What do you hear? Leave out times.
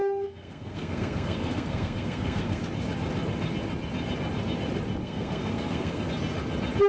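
GE U15C diesel-electric locomotive running under power, its engine and the wheels on the jointed rails making a steady din.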